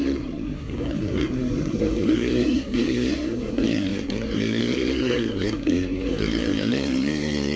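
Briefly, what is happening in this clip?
Motocross bike's engine at race pace, heard close from a camera on the bike, its pitch rising and falling again and again as the throttle is opened and closed through the corners and gears. Wind rush and frequent knocks and clatter from the bike over the rough track run with it.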